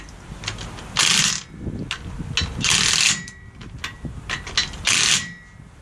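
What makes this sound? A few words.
impact wrench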